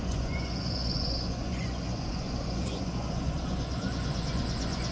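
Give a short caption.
Steady low outdoor rumble, with faint high bird chirps over it.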